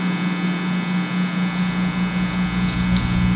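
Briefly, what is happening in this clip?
Steady electrical hum and buzz from the PA system's microphone channel.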